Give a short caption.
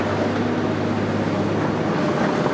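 Diesel engines of tracked hydraulic excavators running steadily, with scattered clanks and scrapes as the machines work and travel on rock and spoil.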